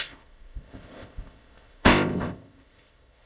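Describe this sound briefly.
Bowls being handled on a dining table: three separate knocks and clatters as they are set down and picked up.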